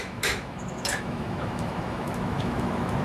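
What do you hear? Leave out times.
Hand hammer striking a chisel held against red-hot steel on an anvil.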